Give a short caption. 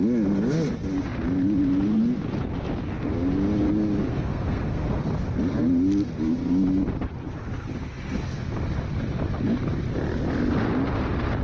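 Dirt bike engine ridden hard, heard from the rider's helmet: the revs swing up and down again and again with the throttle and gear changes, over a steady rush of wind and engine noise.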